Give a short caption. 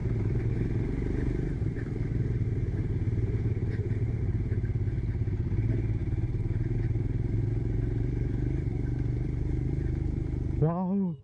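Motorcycle engine running steadily while the bike is ridden over a rough dirt track.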